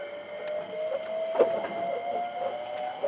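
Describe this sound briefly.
Hankyu 9300 series electric train's traction motors whining, the pitch rising steadily as the train gathers speed.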